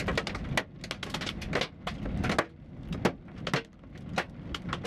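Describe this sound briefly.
Hail and rain pelting down on a car, a dense, irregular clatter of sharp hailstone impacts over a steady hiss, with some hits much louder than the rest.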